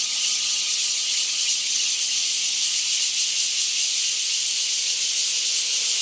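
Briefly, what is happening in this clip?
Takasago bear cicadas (Cryptotympana takasagona) singing in a dense chorus: a loud, steady, high-pitched buzzing hiss without a break.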